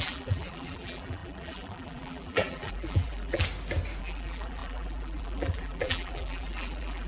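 Kitchen knife cutting through a rolled cinnamon-roll dough log, the blade tapping down onto a wooden board with each slice: a few sharp taps at irregular intervals with softer knocks between.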